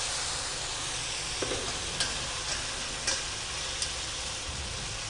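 Hot water sizzling and hissing on barnyard millet (bhagar) toasted in ghee in a frying pan, slowly dying down as it is stirred with a spatula. A few light clicks of the spatula against the pan come in the middle.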